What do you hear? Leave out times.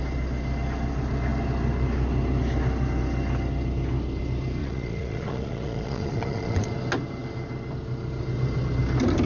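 Atlas 140 W wheel excavator's diesel engine idling steadily, with scattered crunching footsteps in snow.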